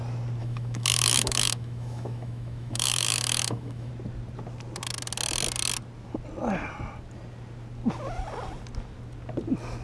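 Penn fishing reel working in three short bursts of rapid ratcheting clicks while a hooked mahi-mahi is brought in.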